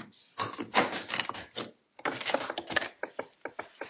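Plastic makeup compacts clacking and knocking against each other and the plastic drawer dividers as they are rummaged through, ending in a fast run of light clicks.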